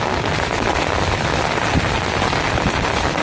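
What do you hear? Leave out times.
Heavy rain falling steadily: a dense hiss of drops with many close individual drop hits.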